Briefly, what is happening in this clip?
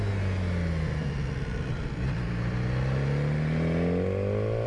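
BMW S1000R's inline-four engine pulling through a run of hairpin bends. The revs rise and fall again and again as the bike accelerates out of each bend and eases off into the next.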